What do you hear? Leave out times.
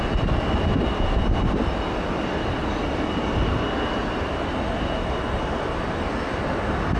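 Airbus A321neo jet airliner's engines heard at a distance as it departs, a steady broad rumble with a faint high whine.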